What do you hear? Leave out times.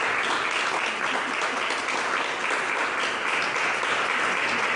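Audience applauding: a dense, steady patter of many hands clapping, with a few voices among it.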